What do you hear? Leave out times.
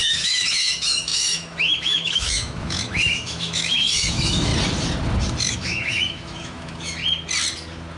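Hagoromo budgerigars squawking and chirping in quick, short calls.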